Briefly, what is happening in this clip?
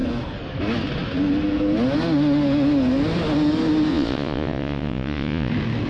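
A 450cc four-stroke motocross bike engine at race pace, heard from on board. Its pitch rises and falls over and over as the throttle is opened and chopped.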